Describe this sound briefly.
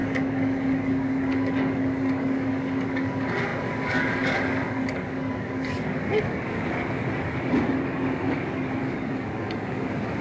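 A vehicle engine running steadily, with a few sharp knocks over it.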